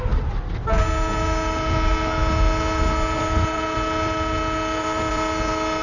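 Train air horn sounding one long chord of several steady notes for about six seconds over the train's low rumble, cutting off abruptly near the end. Before the horn, about half a second in, a pitched call slides downward.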